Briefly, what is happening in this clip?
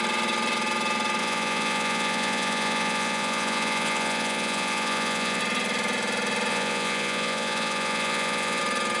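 TIP TIG (hot-wire TIG) welding on a heat exchanger tube-to-tubesheet joint: a steady buzz with many held tones from the arc and the fed filler wire.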